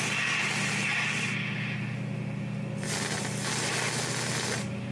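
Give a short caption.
Aerosol can of whipped cream spraying onto a drink.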